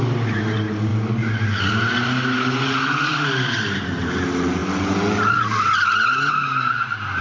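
Rally car engine revving up and down hard as it is thrown through tight turns, its tyres squealing twice for a couple of seconds each, from about one and a half seconds in and again about five seconds in, as the car slides.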